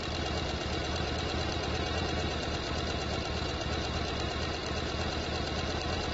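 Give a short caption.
Small electric motor of a scrap-iron toy concrete mixer running steadily with a fast, even buzz as it turns the drum.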